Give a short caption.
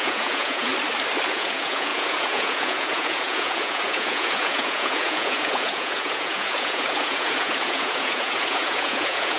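A stream running steadily: an even, unbroken rush of flowing water.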